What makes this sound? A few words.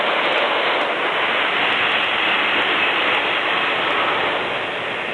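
passing train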